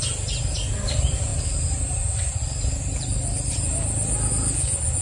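Rural outdoor ambience: a steady, high-pitched insect trill over a low rumble, with a few faint ticks.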